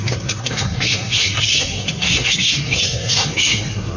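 Baby macaque screaming: a rapid run of short, shrill squeals, about a dozen, from about a second in to near the end.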